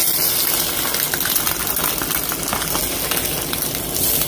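A just-flipped egg frying in a nonstick pan, sizzling steadily with many small crackles from the hot oil as the whites cook through for an over easy egg.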